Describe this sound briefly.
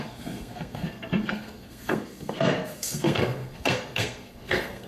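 Clear plastic dirt canister of an upright vacuum being fitted back onto the vacuum body, with the motor off: a string of sharp plastic knocks and clicks, irregularly spaced.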